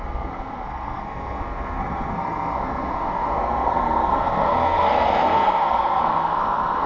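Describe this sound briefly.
Model diesel locomotive and freight cars rolling past on the track, a steady running and rolling noise.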